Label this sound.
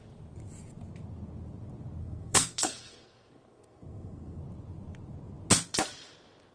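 air rifle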